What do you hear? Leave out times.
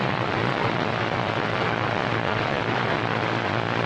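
Steady rushing static from a CB radio's speaker on receive on channel 28, with a faint low hum under it and no voice coming through. It is band noise on skip while the S-meter shows a weak incoming signal.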